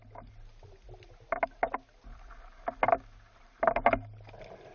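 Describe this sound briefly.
Underwater swimming noise of a spearfisherman.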